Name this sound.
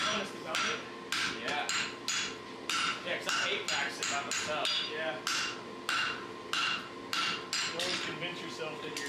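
hammer on anvil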